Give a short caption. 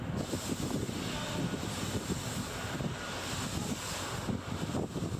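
Train rolling slowly past the platform, heard from an open passenger-coach window: a steady rumble of wheels and running gear full of small irregular knocks.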